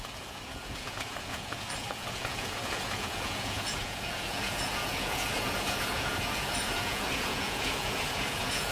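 Steady rumbling noise that grows louder over the first few seconds and then holds steady.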